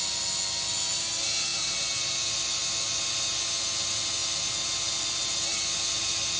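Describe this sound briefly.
Cordless drill boring a hole through a vehicle's sheet-metal floor pan.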